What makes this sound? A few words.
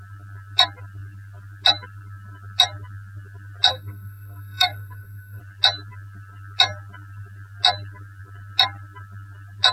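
clock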